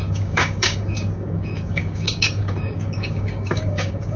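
Metal spoon and cutlery clinking against a ceramic bowl and plates: a handful of sharp clinks, the loudest about half a second and a second in, over a steady low hum.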